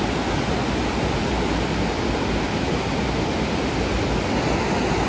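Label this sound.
ocean waves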